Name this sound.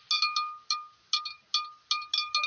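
spoon on glass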